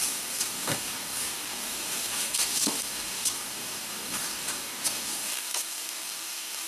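Scattered light knocks and clicks of peeled wooden poles being handled and fitted against a pole roof frame, the loudest two close together about three seconds in.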